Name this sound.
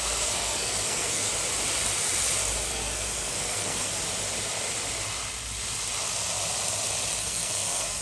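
water spray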